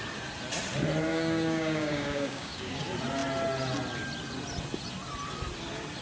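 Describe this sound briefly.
Livestock bleating faintly.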